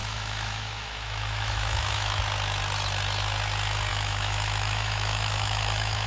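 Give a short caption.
Mahindra 575 tractor's four-cylinder diesel engine running steadily under load as it drives a rotary tiller (rotavator) through the soil.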